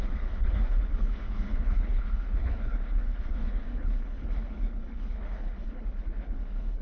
Tatranská Lomnica, Vysoké Tatry, Slovakia - Train in High Tatras (winter)
Narrow gauge electric train in snowy High Tatras (Stadler/ŽOS Vrútky) near road crossing in Tatranská Lomnica.
Slovensko, 21 January